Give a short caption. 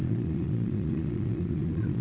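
Steady low roar inside the cabin of a Boeing 777-300ER in flight: its GE90 engines and the air rushing past the fuselage, heard from a window seat during the descent.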